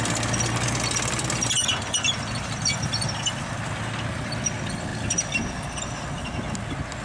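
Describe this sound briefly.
BVP-1 (BMP-1) infantry fighting vehicle's diesel engine running with a steady low drone.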